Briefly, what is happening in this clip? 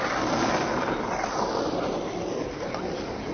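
City square ambience.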